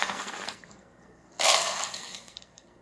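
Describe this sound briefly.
Handling noises from a large plastic bin.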